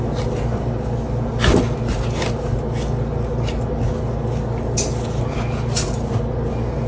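Hands kneading and patting soft dough on a floured wooden cutting board: faint rustles and soft taps, with one sharper knock about a second in, over a steady low hum.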